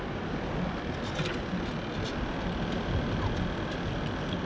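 Steady wind rumbling on the microphone, with a few faint light clicks.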